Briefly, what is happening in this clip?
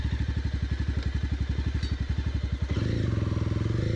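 Off-road motorcycle engine running hard at high revs under load.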